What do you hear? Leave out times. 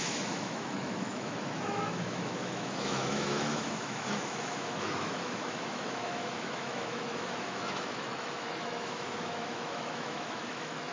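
Busy road traffic: vehicle engines running steadily, with several horn toots along the way.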